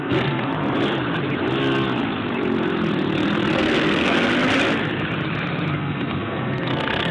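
Several flat-track racing motorcycles running round a dirt short track, their engine notes overlapping and rising and falling as the riders throttle off and on through the turns and pass by.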